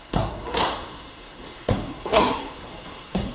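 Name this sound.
door handle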